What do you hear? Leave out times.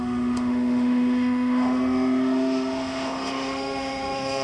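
Evo 35 engine of a Hangar 9 P-47 model airplane running in flight.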